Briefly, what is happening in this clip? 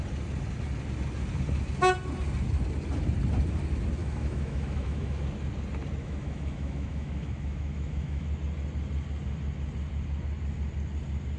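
1979 Chevrolet C10's 250 cubic-inch inline-six running steadily as the truck pulls away and drives off.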